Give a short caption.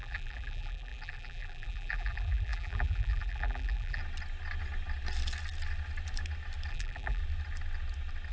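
Jarcrac Dual tracked forwarder driving loaded with pulpwood: its engine runs steadily with a deep low rumble, with rattles and clicks from the machine and load.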